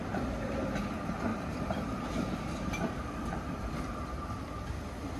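Tatra T3 tram rolling across a junction on steel rails: a steady low rumble with a few sharp clicks as the wheels cross rail joints and points, and a thin steady whine that fades out in the second half.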